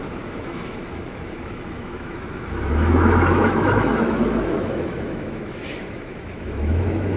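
Truck engine running nearby over a steady rushing background, swelling louder for a couple of seconds about two and a half seconds in and again briefly near the end.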